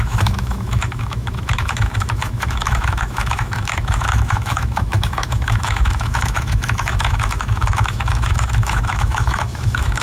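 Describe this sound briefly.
Skydigital NKEYBOARD NKEY-P2 LED gaming keyboard being typed on with both hands.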